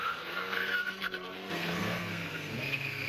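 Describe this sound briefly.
Rally cars' engines revving hard, the pitch climbing and dropping again and again through the gears, with tyres squealing through corners.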